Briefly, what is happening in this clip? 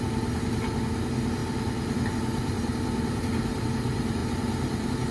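Timesavers 37-inch wet belt grinder with its 20 HP motor running steadily, a constant even hum with a few held tones.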